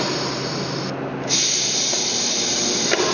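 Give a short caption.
TIG welding arc hissing in two runs over the steady hum of the welding machine.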